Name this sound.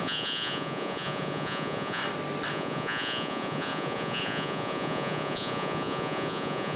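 hammer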